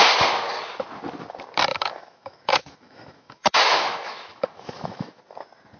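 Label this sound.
pistol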